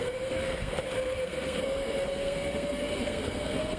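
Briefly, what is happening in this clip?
Electric go-kart motor whining, its pitch climbing slowly as the kart gathers speed and dropping back again and again, over a steady low rumble.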